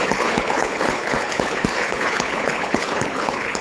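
Audience applauding, with one clapper close by standing out in a steady beat of about four claps a second.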